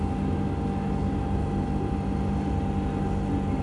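Steady machinery hum with a constant low drone and a thin steady whine over it, unchanging throughout.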